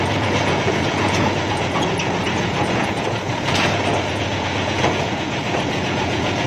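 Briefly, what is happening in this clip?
Backhoe's diesel engine running steadily, heard from the operator's cab.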